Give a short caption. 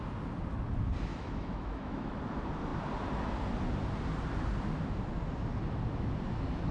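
Steady outdoor ambience: an even low rumble heaviest in the bass.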